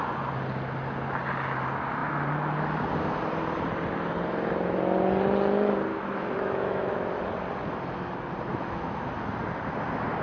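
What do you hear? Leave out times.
Steady outdoor traffic rumble.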